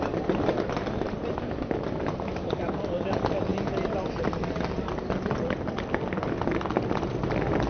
Many old streets of Leuven are made with cobblestones. Sound of bags on it, and after, a walk inside the market place.